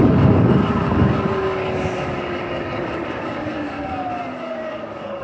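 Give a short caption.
Sur-Ron electric dirt bike's motor whining, with wind and tyre noise on wet pavement.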